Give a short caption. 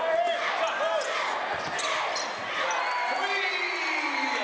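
Basketball game play: a ball being dribbled on a hardwood court, sharp bounces scattered throughout, with players' and spectators' voices over it.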